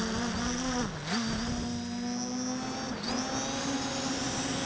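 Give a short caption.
A 650-class multirotor drone's electric motors and propellers buzzing loudly, heard from the drone's own onboard camera, with a high whine above the hum.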